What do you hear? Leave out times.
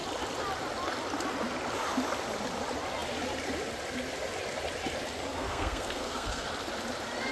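Waterfall water rushing and splashing steadily.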